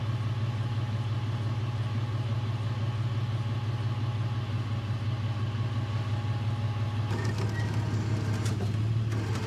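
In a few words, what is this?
vehicle engine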